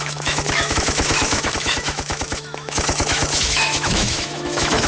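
A heavy volley of gunfire, many rapid overlapping shots a second, with a short lull near the middle.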